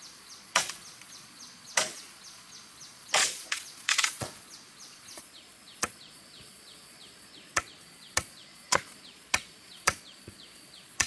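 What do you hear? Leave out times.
Machete chopping into a bamboo pole.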